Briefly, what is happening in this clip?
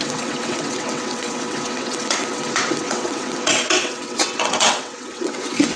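Chicken and tomatoes sizzling in oil in a metal pan, with scattered clicks and scrapes of a metal utensil against the pan as the tomatoes are mashed.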